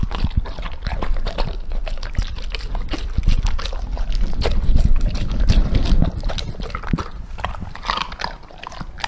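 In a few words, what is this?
dog eating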